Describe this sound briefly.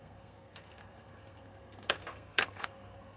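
A plastic stand fan being smashed apart.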